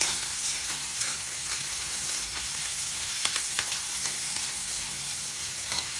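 Chopped onions sizzling in oil in an iron kadai, stirred with a metal slotted spoon that scrapes and clicks against the pan every second or so.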